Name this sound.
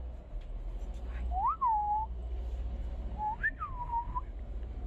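whistling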